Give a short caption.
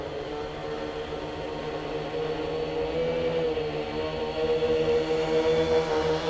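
Electric motors and propellers of an R/C quadcopter humming in flight, the pitch wavering slightly as the throttle shifts.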